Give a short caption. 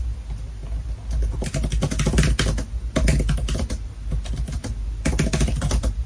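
Typing on an HP Chromebook laptop keyboard.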